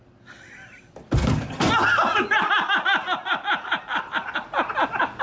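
A heavy bang about a second in, with a second knock half a second later, as a wooden barn door crashes open under a man's body slam. Then a long burst of men's hearty laughter.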